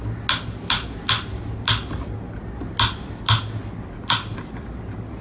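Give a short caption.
Hard plastic toy excavator being handled on a plastic toy dump truck.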